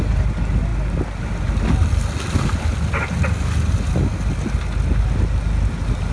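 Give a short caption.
Boat at sea with a steady low rumble from its engine, wind buffeting the microphone, and choppy water sloshing against the hull.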